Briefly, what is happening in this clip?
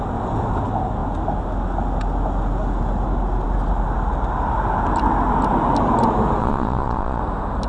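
Road traffic on a city street: cars passing steadily.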